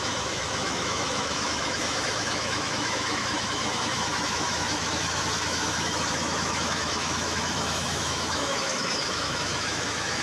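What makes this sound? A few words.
tractor engine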